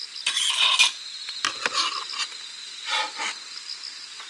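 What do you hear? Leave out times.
Steady chirping of insects throughout.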